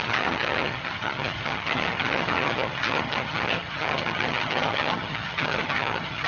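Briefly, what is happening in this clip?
Birds calling, many short irregular calls.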